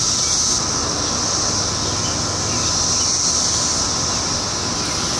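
Chorus of periodical cicadas: a steady high-pitched buzz with no breaks, over a low steady rumble.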